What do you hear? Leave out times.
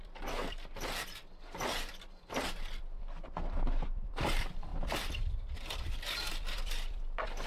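Snow being shovelled off a stone terrace.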